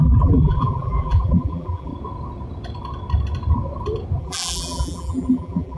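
A bus's low running rumble dies away as it slows to a stop. About four seconds in comes a sudden burst of compressed-air hiss from the bus's pneumatic system, fading out in under a second. A faint steady whine lasts throughout.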